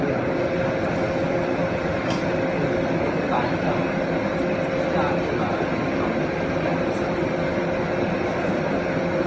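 Fiber laser marking machine running while it engraves a plastic ID card: a steady machine hum with a held mid-pitched tone and a few faint ticks.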